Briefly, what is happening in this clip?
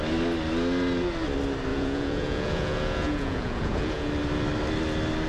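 Single-cylinder engine of a KTM sport motorcycle heard from the rider's seat, revving up and down through the gears while riding, over a steady low rumble of road and wind.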